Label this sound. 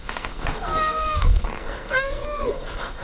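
cat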